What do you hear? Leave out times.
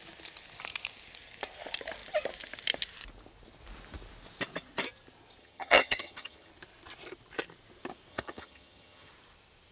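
Bacon and eggs sizzling in a metal pan over a small wood stove, with a fork stirring and scraping the pan.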